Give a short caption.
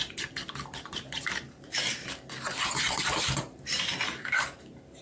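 Kitchen handling sounds.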